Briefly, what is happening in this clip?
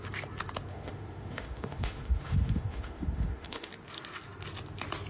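Paper and plastic parcel packaging being cut open, torn and crumpled by hand: a run of irregular crackles and rips.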